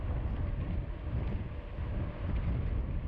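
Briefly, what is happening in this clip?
Wind buffeting the microphone of a camera on a mountain bike moving at speed, over a continuous uneven rumble of the bike rolling along the trail, with a few light rattles.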